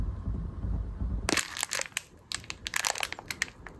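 Clear plastic bag crinkling and crackling as it is handled, a run of sharp irregular crackles starting about one and a half seconds in, after a low rumble.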